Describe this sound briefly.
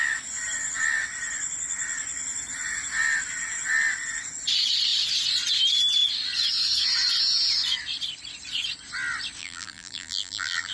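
Birds calling and chirping.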